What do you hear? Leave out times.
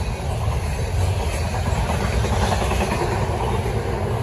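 Freight train led by Canadian Pacific diesel locomotives.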